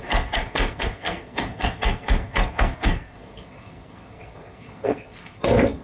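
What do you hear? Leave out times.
Kitchen knife chopping on a cutting board, mincing ingredients finely.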